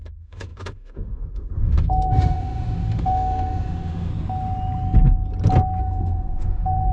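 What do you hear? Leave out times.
Knocks and clicks of a truck door and handling.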